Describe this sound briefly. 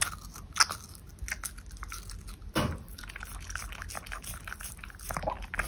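A Shih Tzu crunching and chewing thin slices of watermelon with the rind on, a quick irregular run of crisp, wet crunches and bites.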